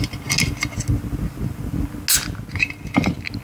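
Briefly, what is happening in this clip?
Close handling noise: scattered light clicks and taps of fingers fumbling with a drink can's pull tab.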